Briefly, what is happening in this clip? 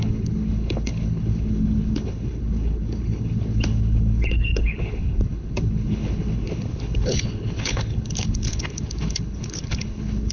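Swag tent poles being handled and fitted during setup.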